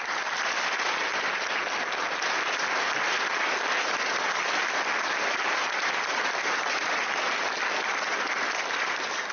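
A large audience applauding loudly and steadily. The clapping breaks out suddenly at the start and begins to die away at the very end.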